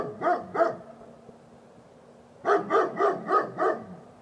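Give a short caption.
Dog barking in six quick bouts of about six to eight rapid barks each.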